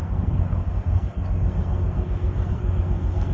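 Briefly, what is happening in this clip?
Steady low hum of a parked SUV's engine idling, under a light outdoor background noise.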